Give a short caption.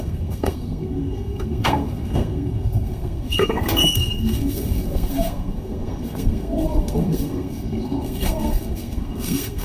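Screwdriver working screws out of a motorcycle's plastic body panel: many small clicks and scrapes of the tool and screws against the plastic.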